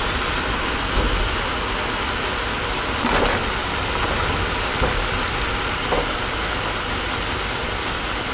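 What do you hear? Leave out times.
Spring rolls shallow-frying in hot oil in a pan.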